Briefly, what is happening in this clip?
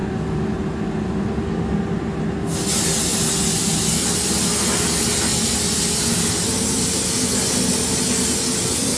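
Plating-shop machinery running, the fume extraction blower droning steadily with a tone that slowly rises in pitch.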